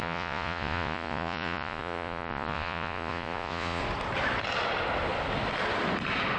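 Hockey skates scraping and carving on rink ice during play, a steady scratchy hiss, with a few sharp knocks from sticks and puck, one near the end.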